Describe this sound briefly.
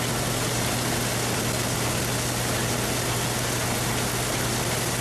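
Case International combine harvester running while it cuts soybeans: a steady low engine hum under a constant broad rushing noise from the working header, reel and auger.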